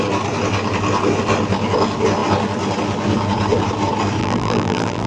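Maksindo BA60 round dough divider running, a steady, even motor hum.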